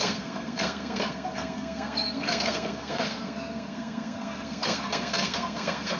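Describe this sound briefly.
Foton FR150-7 crawler excavator's diesel engine running under load, with a steady high whine over its drone.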